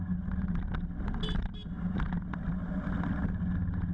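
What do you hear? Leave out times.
A Suzuki Gixxer SF 150's single-cylinder engine running as the motorcycle is ridden, its revs rising and dropping several times, with road and wind noise.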